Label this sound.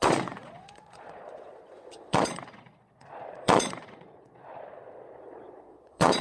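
pistol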